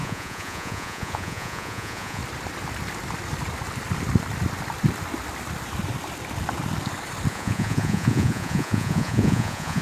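Fountain jets splashing steadily into a pond, a continuous rush of falling water, with scattered low bumps growing more frequent in the second half.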